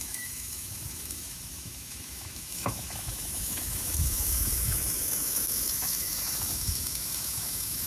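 Salo (pork fat) sizzling in a frying pan as the fat renders; the sizzle grows louder about three and a half seconds in. A single sharp click about two and a half seconds in.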